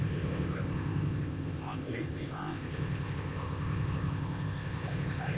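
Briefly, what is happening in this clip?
1986 Oldsmobile Cutlass 442's 307 V8 idling steadily, heard close at the open engine bay. It is running smoothly, purring, after about three weeks of sitting.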